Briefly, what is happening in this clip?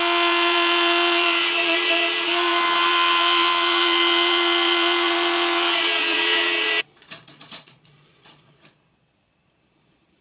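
Small rotary tool with a cut-off disc running at high speed in a steady whine, with stretches of grinding hiss as the disc cuts through expanded stainless steel mesh.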